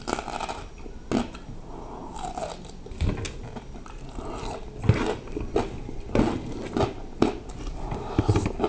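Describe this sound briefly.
Close-up mouth sounds of a man eating crispy fried chicken and rice: irregular chewing, crunching and wet lip smacks.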